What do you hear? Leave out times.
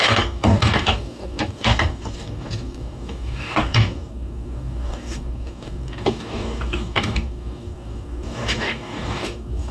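Kitchen cleaning sounds: clinks and knocks of dishware and bottles handled at the sink.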